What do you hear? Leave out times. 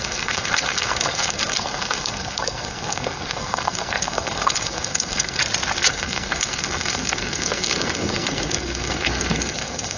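Chopped vegetables and eggs frying in oil in a nonstick frying pan: a steady sizzle with many small crackles and pops of spitting oil.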